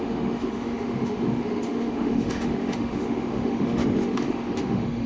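Jet airliner cabin noise while taxiing: a steady engine and air-conditioning drone with one held low hum, and scattered light clicks and rattles from the cabin.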